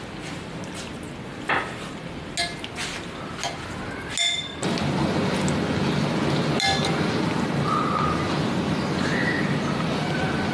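Metal spoon clinking against a glass bowl while stirring sliced raw beef in its marinade: about five sharp clinks, each with a short ring, the two loudest near the middle.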